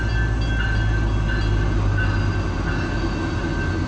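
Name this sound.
train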